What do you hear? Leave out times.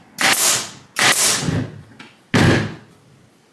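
Pneumatic nailer firing nails into a pine 2x3 table frame.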